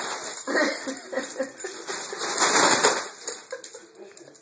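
A foil balloon crinkling and rustling as a small dog pounces on it and shoves it across a tile floor, with scuffling and many small crackles. It quiets down over the last second.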